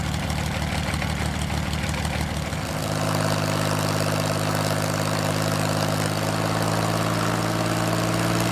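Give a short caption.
Dornier Do 27's geared Lycoming flat-six engine and propeller running at low revs as the plane taxis on grass.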